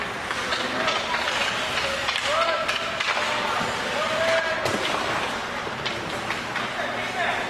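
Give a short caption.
Ice hockey being played in an echoing indoor rink: skates scraping the ice, with sticks and puck knocking, under players' and spectators' shouts.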